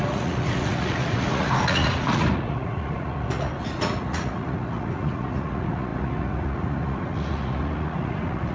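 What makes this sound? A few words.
commuter train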